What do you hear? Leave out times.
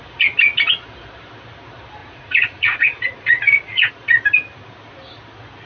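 Yellow-vented bulbul singing quick, bubbly chattering phrases.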